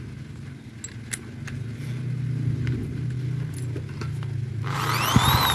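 Electric drill with a small hole saw in its chuck, triggered briefly without load: the motor whines up in pitch and winds back down during the last second or so. A few light clicks come before it, over a steady low hum.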